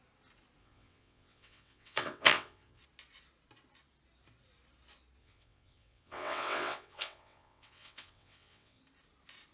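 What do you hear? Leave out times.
Hand tools handled on a tabletop.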